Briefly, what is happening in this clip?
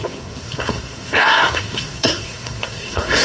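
A person eating spoonfuls from a small plastic cup.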